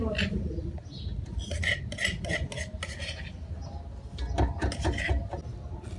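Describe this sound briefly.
A metal spoon clinking and scraping against a steel bowl as chilli paste and spices are put in. It comes in three short bursts of clatter.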